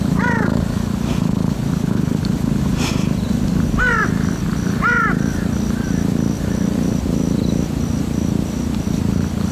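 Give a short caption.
Tabby kitten purring steadily and noisily.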